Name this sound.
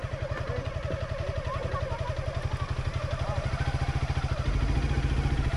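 motorcycle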